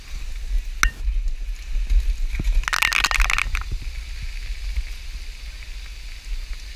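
Low, muffled rumble of wind and handling on a head-mounted action camera in its housing, with a sharp click about half a second in and a brief burst of crackling about two and a half seconds in.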